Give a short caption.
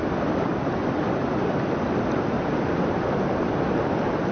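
River current rushing over a shallow, choppy stretch: a steady, even noise of running water.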